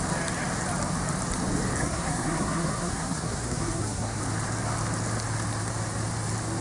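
Steady hiss of rain with a Jeep engine idling underneath, its low hum shifting lower about three and a half seconds in.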